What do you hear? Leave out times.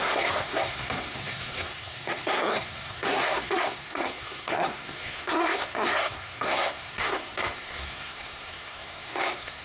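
Chopped garlic and onion sizzling in hot oil in a wok.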